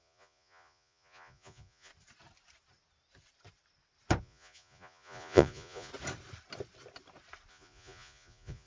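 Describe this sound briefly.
Folding camp cot being put together: its legs knocked and clicked into place on the frame, with sharp clicks and knocks, rattling and rustling of the cot fabric.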